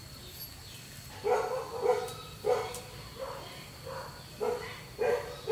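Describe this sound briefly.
A dog barking.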